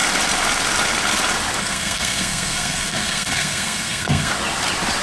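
Burger buns toasting cut-side down in a frying pan on a camp gas stove, giving a faint steady sizzle. A single sharp knock sounds about four seconds in.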